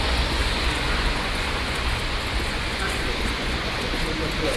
Hermann-Lingg-Straße, 慕尼黑德國 - In the Street
Morning, walking the streets, Traffic Sound, Voice traffic lights
Munich, Germany, 11 May, ~09:00